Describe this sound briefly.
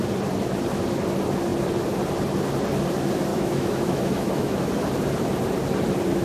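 Steady din of wire-stranding machinery running in a large steel wire factory hall, with a low hum held under a wash of noise.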